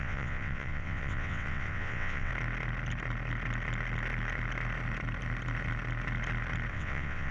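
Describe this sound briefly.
Boat engine running steadily at constant speed: an unchanging low hum with a steady hiss over it.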